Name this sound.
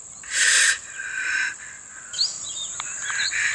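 breathing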